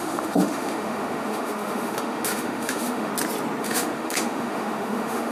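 Tarot cards being handled and drawn from the deck: two short knocks near the start, then scattered faint light clicks and flicks of card stock.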